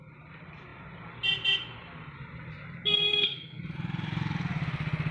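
Motorcycle horn beeping twice briefly, then once more a little longer about a second and a half later, followed by a motorcycle engine running close by, growing louder with a steady pulse.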